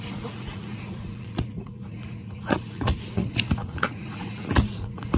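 A stack of football trading cards being handled and flipped through, giving scattered soft clicks and taps. A steady low hum sits underneath.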